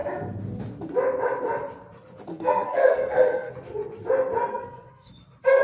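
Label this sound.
dog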